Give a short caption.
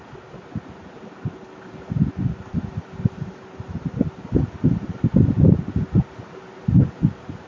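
Stylus writing on a tablet screen, picked up as an irregular run of short, dull low knocks and thuds as the pen touches down and strokes. A faint steady hum sits underneath.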